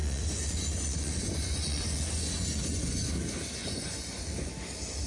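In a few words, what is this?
freight train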